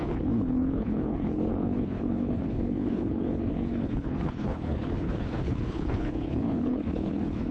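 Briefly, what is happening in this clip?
KTM dirt bike's single-cylinder engine running under way, its pitch rising and falling with throttle and gear changes.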